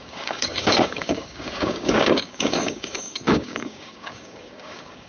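Metal camp gear being handled and set up: a run of metallic clinks and clatter with a short ringing, then a sharp knock about three seconds in.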